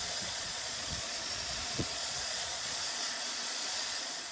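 Steam hissing loudly and steadily from a standing GWR Modified Hall 4-6-0 steam locomotive, Foremark Hall, with a single short knock about two seconds in.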